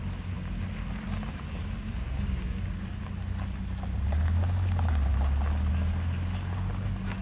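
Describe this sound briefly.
Cars rolling slowly over gravel at low revs, tyres crunching.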